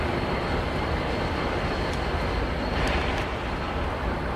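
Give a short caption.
A train's railroad cars rolling by on the rails: a steady, loud rumble of wheels on track, with thin high-pitched wheel squeal running through it.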